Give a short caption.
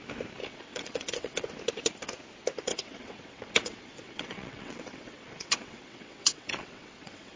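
Scattered clicks and knocks as the brass bowl and tools are handled on the bench.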